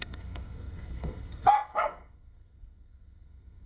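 A dog barks twice in quick succession, about a third of a second apart, after a few faint clicks.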